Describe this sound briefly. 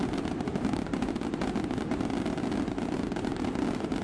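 Daytime fireworks barrage: firecrackers going off in a dense, unbroken run, the bangs merging into one steady, loud din.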